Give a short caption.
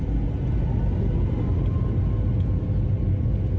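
Airliner noise heard inside the cabin during the landing roll: a loud, steady rumble of engines and wheels on the runway.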